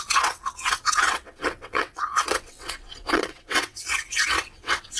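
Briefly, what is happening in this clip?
Ice cubes being bitten and chewed close to the microphone.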